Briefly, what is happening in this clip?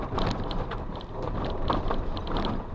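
Car interior on the move: steady engine and road noise.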